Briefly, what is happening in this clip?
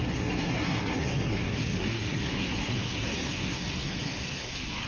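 Jet engines of a Boeing 757-200 cargo plane running as it rolls down the runway just after landing.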